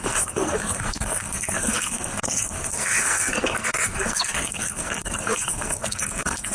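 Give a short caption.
Chewing and wet mouth sounds of someone eating rice and curry with the hand, with small irregular clicks and squelches as the fingers mix and scoop the rice on the plate.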